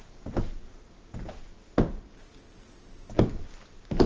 Sound effects > Human sounds and actions
Walking away from and towards the mic wearing heavy steel-toes workboots on a wooden floor. Recorded with a Zoom F3 Field Recorder.